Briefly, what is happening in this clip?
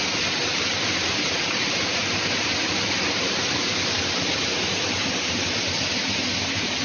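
A waterfall's water cascading over rock into a pool, a steady rushing hiss.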